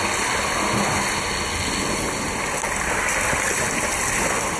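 Water spraying from a garden hose and splashing onto a baby elephant and the wet concrete floor, a steady hiss of running water. One sharp click a little under three seconds in.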